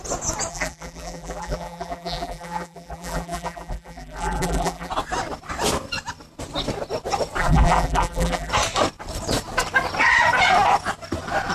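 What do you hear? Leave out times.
Chickens clucking and calling, broken by two loud, sharp knocks.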